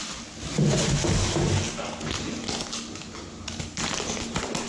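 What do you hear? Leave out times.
Packaging crinkling and rustling as it is handled.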